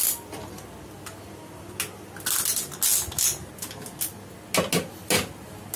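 Short clicks and clacks of a Shimano Bull's Eye spinning reel being handled as a spool is fitted onto it, in clusters near the start and around the middle, then two sharper knocks as the reel is set down into a plastic scale bowl.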